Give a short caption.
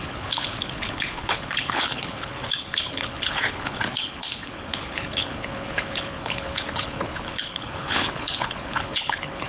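A man eating braised fish: wet chewing, lip smacks and frequent sharp mouth clicks in an irregular run, with no talking.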